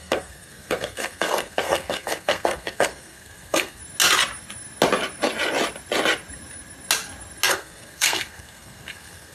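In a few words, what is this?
ladle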